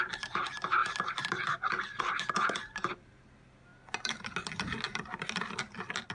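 A metal teaspoon stirring coffee in ceramic mugs, clinking rapidly against the sides. The clinking stops for about a second midway, then starts again.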